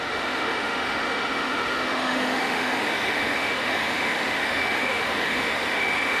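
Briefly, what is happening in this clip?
Handheld hair dryer blowing steadily, a loud rush of air with a high whine, used to blow out natural hair.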